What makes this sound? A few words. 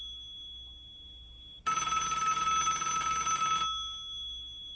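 telephone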